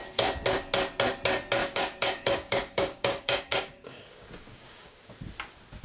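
Rapid metal-on-metal hammering on a cast-iron wood stove's seized latch, about five ringing blows a second for nearly four seconds, beating it loose. After that come a few lighter knocks and rattles at the stove.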